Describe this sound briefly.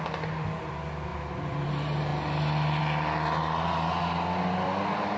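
Track cars' engines revving hard as they climb past one after another, the engine notes rising in pitch, dropping back at each gear change and rising again.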